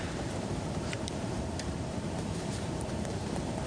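A steady low rumbling noise with a few faint clicks, with no speech over it.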